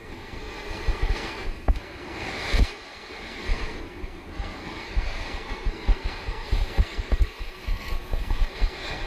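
Wind rushing over the microphone of a BMX bike's POV camera as the bike races down the dirt start hill and over the track, with frequent low thumps and knocks as the bike jolts over the bumps. The hardest knock comes about two and a half seconds in.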